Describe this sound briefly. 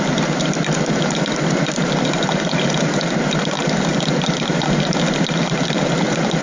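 Espresso maker brewing a double espresso into a metal camp mug: a steady hiss with many small, irregular crackles and spits as the coffee comes through.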